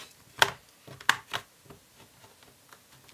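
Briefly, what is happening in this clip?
Plastic clips of an HP 15 laptop's base snapping loose as a plastic pry tool is worked along the seam between base and palm rest: a string of sharp, irregular clicks.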